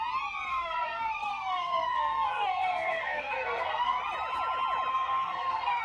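Several emergency-vehicle sirens wailing at once, their tones sliding up and down and overlapping. They come in abruptly just before the start.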